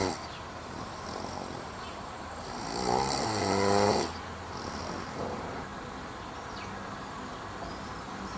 Aytré, France - sieste sous le figuier
boulevard de la mer
16 July